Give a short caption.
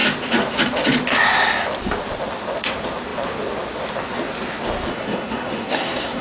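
Small serrated pumpkin-carving saws rasping through pumpkin rind in quick short strokes.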